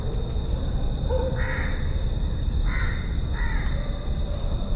00:00 Film and Television Institute, Pune, India - back garden ambience
operating artist: Sukanta Majumdar
February 2022